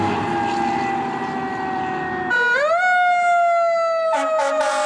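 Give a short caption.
Fire truck sirens.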